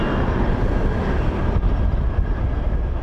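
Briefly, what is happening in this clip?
Airbus A220's Pratt & Whitney PW1500G geared turbofan engines howling at low thrust: steady whining tones over a deep rumble.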